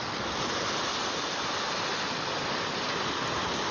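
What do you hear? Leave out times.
Steady wash of sea waves breaking against the rocks of the shoreline.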